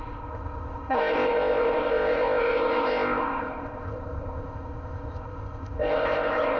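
Horn of a VIA Rail F40PH locomotive, No. 6429, sounding a multi-note chord: one long blast starting about a second in and fading out, then a second blast starting near the end, over the low rumble of the departing passenger train.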